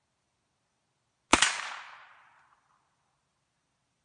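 A single shot from a Hi-Point 995TS 9mm pistol-calibre carbine about one and a half seconds in, its report echoing and fading away over about a second.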